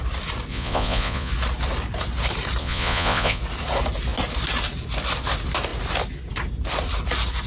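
Scraps of paper being sorted by hand: faint, irregular rustling with light taps and ticks.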